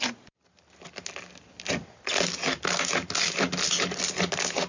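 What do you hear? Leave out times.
Slime being pressed, stretched and kneaded by hand, giving rapid runs of sharp pops and crackles as trapped air bursts.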